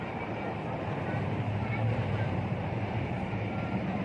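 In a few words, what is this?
vehicle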